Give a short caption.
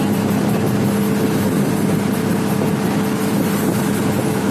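Truck engine running steadily at road speed, a constant low hum, mixed with road and wind noise from the moving vehicle.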